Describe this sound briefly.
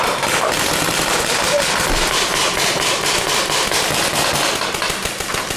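Paintball markers firing in rapid volleys.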